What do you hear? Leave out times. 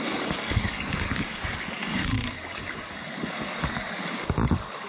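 Shallow rocky stream running steadily, with several sharp knocks and splashes.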